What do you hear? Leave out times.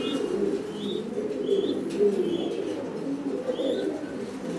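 Domestic pigeons cooing without a break, many low coos overlapping, while a puffed-up male pigeon courts with his tail fanned.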